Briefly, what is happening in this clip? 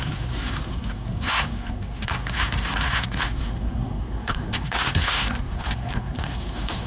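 Paper strips rustling and crinkling as they are folded over each other into a concertina.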